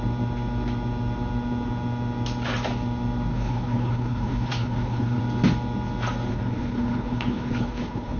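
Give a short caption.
Steady electrical hum made of several constant tones, with a few faint clicks scattered through it.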